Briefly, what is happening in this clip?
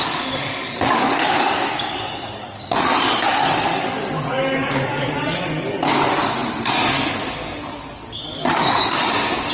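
Frontenis rally.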